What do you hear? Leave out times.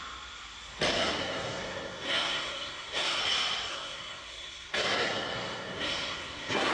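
Metal weight plates clanking against a barbell as they are loaded onto its sleeve.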